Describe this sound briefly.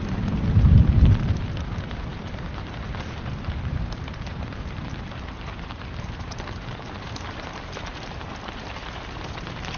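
Steady rain falling, with thunder rumbling.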